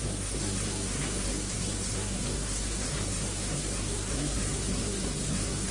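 Steady hiss with a low electrical hum underneath, from an old tape transfer. Two very faint ticks, about a second and three seconds in, are the only things that stand out.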